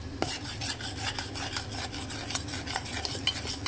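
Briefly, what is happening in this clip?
A metal spoon stirring thick ground green-pea paste in a stainless-steel pot.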